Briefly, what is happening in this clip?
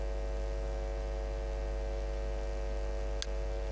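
Steady electrical hum.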